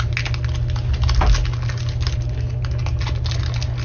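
Foil wrapper of a Pokémon trading-card booster pack crinkling as it is handled and pulled open by hand, a quick run of small crackles.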